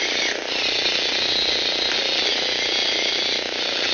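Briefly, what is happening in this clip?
Small electric motors driving a Lego Technic vehicle's plastic gear trains: a steady whirring whine with gear chatter.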